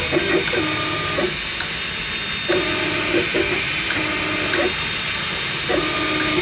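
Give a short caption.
MakerBot Replicator 2 desktop 3D printer printing: its stepper motors sing in short tones that keep changing pitch as the extruder head moves back and forth, over a steady fan hiss.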